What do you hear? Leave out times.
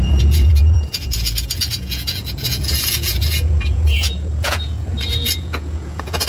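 Steel rods clinking and scraping against each other and the floor as they are handled, in many sharp clinks.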